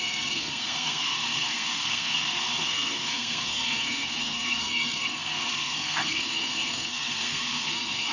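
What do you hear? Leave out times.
Vertical band saw ripping rain tree wood: a steady high whine of the blade cutting through the timber, with a few short knocks of wood along the way.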